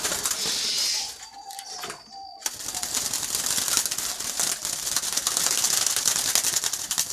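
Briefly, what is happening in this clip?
Caged doves cooing in short low calls, repeated several times.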